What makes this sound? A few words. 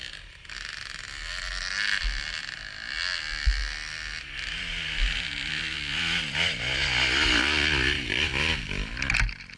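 motorcycle engine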